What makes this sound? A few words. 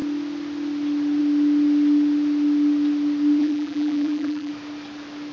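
drone music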